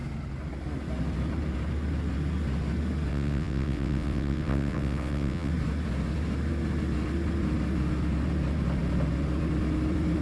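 Diesel truck engine running steadily, a low drone that grows a little louder about half a second in and holds on.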